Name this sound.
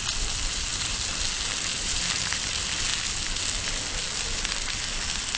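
frying steak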